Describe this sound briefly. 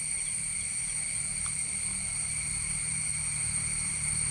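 Steady insect chorus: several shrill high-pitched tones held evenly, over a faint low rumble.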